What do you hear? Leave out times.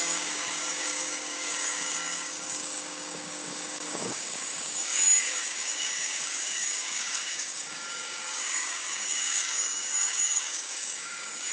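Table saw ripping a hardwood board lengthwise: the blade cuts with a steady rasp over a constant motor tone, louder and softer as the board is fed through.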